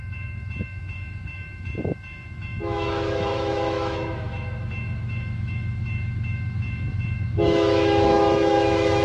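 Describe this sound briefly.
Approaching BNSF diesel freight locomotives: a low engine rumble that grows steadily louder.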